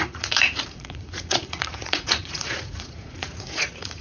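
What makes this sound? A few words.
slime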